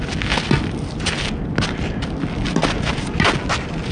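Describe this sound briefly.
Shoes tapping and scuffing on a dirt tennis court in a quick, irregular run of small steps.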